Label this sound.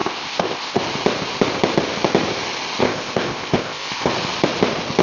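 fireworks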